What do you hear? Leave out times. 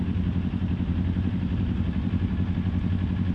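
Kawasaki Ninja 400's parallel-twin engine running at a steady, unchanging pitch with no revving.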